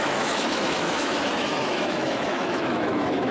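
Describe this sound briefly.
Jet engines of a formation of F-16 fighters flying overhead: a loud, steady rush of engine noise.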